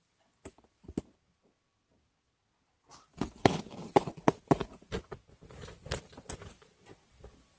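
A run of irregular clicks and knocks from things being handled and moved: two faint clicks about a second in, then a busier clatter from about three seconds to about seven.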